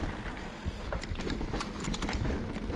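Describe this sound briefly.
Mountain bike descending a rough, rooty dirt trail: wind buffeting the microphone and tyres rumbling over the ground, with frequent rattles and knocks as the bike hits roots and rocks.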